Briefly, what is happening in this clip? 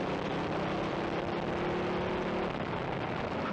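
Racing kart engine heard from the onboard camera, its pitch climbing steadily as it accelerates and dropping back as it eases off, several times over. A heavy rush of wind and track noise runs under the engine throughout.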